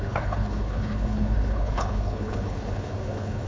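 Butter and sliced garlic starting to heat in a pot on a gas burner, giving a couple of sharp spits, about half a second and one and a half seconds in, over a steady low hum.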